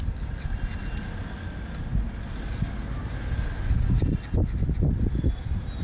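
Wind buffeting the microphone in irregular gusts, heard as low thumps and a rumble, thickest about four to five and a half seconds in.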